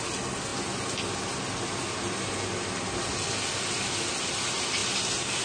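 Sliced onions sizzling steadily in hot oil in a frying pan.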